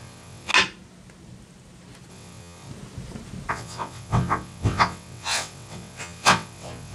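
A single sharp click about half a second in, then a run of short plastic clicks and crackles as the cap of a thin plastic water bottle is screwed shut and the bottle is gripped, from about three and a half to six and a half seconds in.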